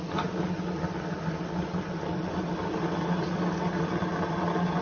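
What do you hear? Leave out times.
Propane burner firing into a small coffee can furnace: a steady roar with a low hum, slowly growing louder.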